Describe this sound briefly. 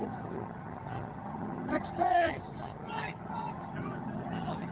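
Men shouting calls on a rugby pitch.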